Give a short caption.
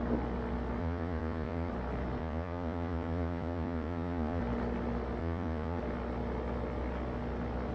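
Paramotor engine and propeller running steadily at cruise power in flight, a constant drone holding one pitch throughout.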